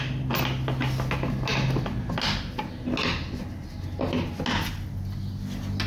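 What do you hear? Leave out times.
Irregular clicks, knocks and clatter of hand tools and parts being handled on a Honda Civic engine.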